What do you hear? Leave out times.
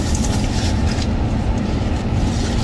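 Steady low hum of a car running, heard inside its cabin, with faint scattered clicks and rustles of chewing and a paper napkin being handled.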